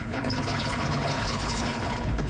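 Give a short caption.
Skid-steer loader's diesel engine running steadily under load, with a steady hydraulic whine.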